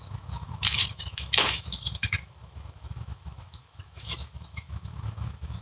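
Leaves and twigs of an apple tree rustling in irregular bursts as its branches are pulled down and apples are picked off by hand, over a steady low rumble.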